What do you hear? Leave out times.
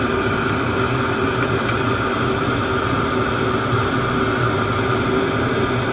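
Embossing heat tool running steadily: its fan and heating element blow hot air with a constant hiss and a steady hum, melting heat-and-stick embossing powder on stamped card.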